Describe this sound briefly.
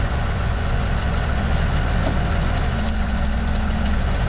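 John Deere 3650 tractor's diesel engine running steadily while it powers a forestry crane handling logs.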